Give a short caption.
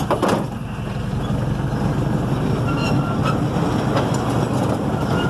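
Small open-car train running along the track: a steady engine and wheel rumble.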